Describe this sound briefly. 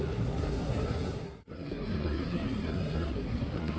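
Helicopter noise heard from inside the cabin: a loud, steady drone of rotor and turbine with a rough, fluttering low end.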